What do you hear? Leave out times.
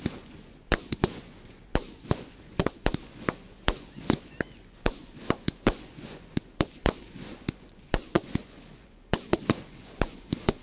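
Fireworks display fired at close range: rapid bangs of shells launching and bursting.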